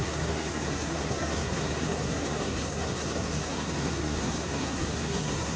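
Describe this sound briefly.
Combine harvester running steadily at work while its unloading auger discharges threshed paddy grain into a trailer.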